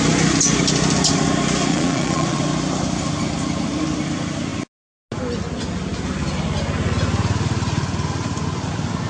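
A steady motor hum with a few sharp clicks about a second in, broken by a short dropout to silence about halfway through.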